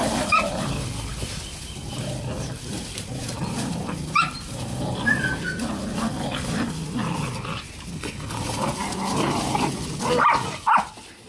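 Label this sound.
puppy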